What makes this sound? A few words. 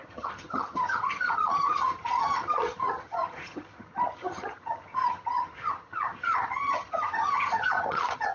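puppy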